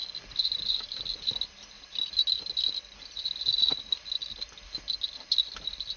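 Crickets chirping in a steady, pulsing trill, with a few soft knocks and rustles as a dog shifts around on the bedding.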